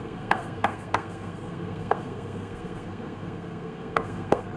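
Chalk writing on a chalkboard: about six sharp taps and short scrapes as the letters go down, in two quick clusters with a gap between.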